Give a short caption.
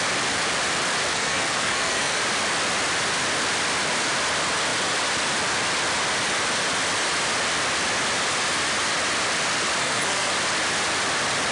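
Long rolls of linked firecrackers, 16,000 to a roll, exploding in one continuous dense barrage. The bangs come so fast that they blur into a steady, very loud crackling noise with no gaps.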